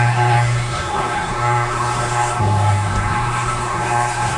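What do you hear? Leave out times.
Corded electric dog clippers running with a steady buzz as they shave a dog's coat.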